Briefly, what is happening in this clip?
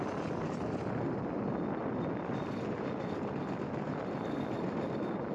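Bamboo train (norry) running along the rails, giving a steady loud noise from its small engine and its wheels on the track.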